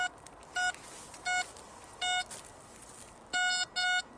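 XP ORX metal detector beeping as its search coil is swept over the ground: about nine short beeps, all on the same tone, coming at uneven intervals and twice in quick pairs, as it signals metal targets in the soil.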